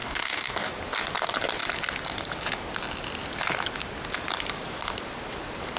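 Foil wrapper of a Pokémon trading card booster pack crinkling as it is handled, in short irregular rustles.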